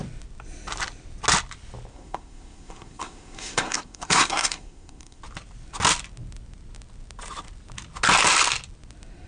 Sound effects > Human sounds and actions
Dropping groceries plastic packet into a supermarket basket Humdrum
Dropping groceries plastic packet into a supermarket basket
basket, supermarket, grocery, groceries